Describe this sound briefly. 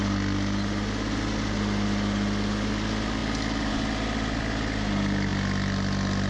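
Case 235 compact tractor's diesel engine running steadily, its note shifting in pitch a few times as it works.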